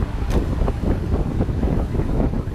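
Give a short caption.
Wind buffeting the microphone of a bike-mounted camera riding in a moving group of cyclists.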